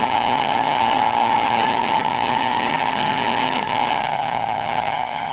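A 1968 Dodge Charger's V8 running hard while its tyres squeal steadily as the car slides around in a circle. About four seconds in the squeal drops a little in pitch and the whole sound eases off.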